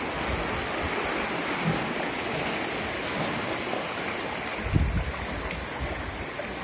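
Steady wash of sea water, small waves on a beach, with a brief low rumble of wind on the microphone a little past halfway.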